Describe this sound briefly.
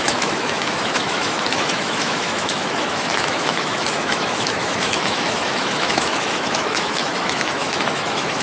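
Steady rainfall with many individual drops ticking on a surface.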